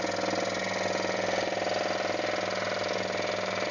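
Scroll saw running at about three-quarter speed, its reciprocating blade cutting steadily through wood as the piece is steered along a curve: a steady motor hum under a fast, even rasp of blade strokes.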